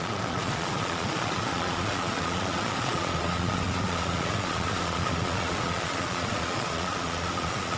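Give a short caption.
Mountain stream rushing and splashing over large boulders below a waterfall: a steady, even rush of white water.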